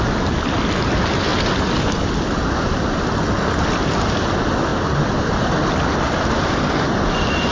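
Wind buffeting the microphone over the steady wash of sea surf, with no distinct events.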